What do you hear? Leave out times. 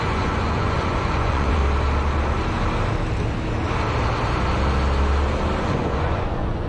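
Mack truck's diesel engine running under way, with road noise, the engine pitch drifting up and down and two brief dips in the sound.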